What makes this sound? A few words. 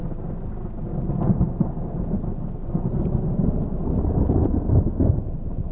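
thunder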